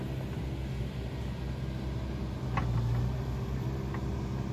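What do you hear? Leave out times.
The diesel engines of a Liebherr R916 crawler excavator and a Komatsu HM300 articulated dump truck running steadily, with the excavator's hydraulics working as it swings and dumps loads.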